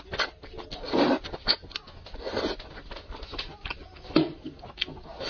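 Close-miked slurping and chewing of thick noodles in a wet sauce. Several short slurps come among lip smacks and small wet mouth clicks.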